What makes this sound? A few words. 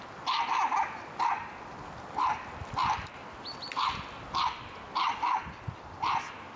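dog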